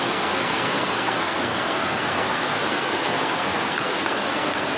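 Steady rushing noise, even and unbroken, with a single sharp click about four seconds in.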